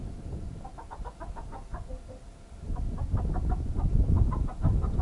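A bird calling in two rapid runs of short clucking notes, the first about a second in and the second from about the middle to near the end, over a low rumble of wind on the microphone.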